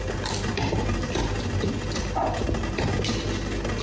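Wooden spoon stirring risotto in a stainless steel pot, with irregular light scrapes and knocks against the pot about every half second, over a steady low hum.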